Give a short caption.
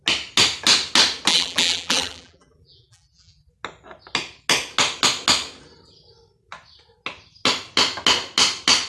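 Hammer blows on the front end cover of a 7.5 kW three-phase electric motor, knocking it loose from the housing. A few light clicks come first.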